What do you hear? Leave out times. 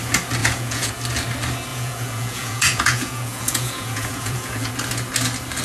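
Scattered clicks and taps of a small screwdriver, screws and plastic body parts as a Canon XL2 camcorder is taken apart on a workbench.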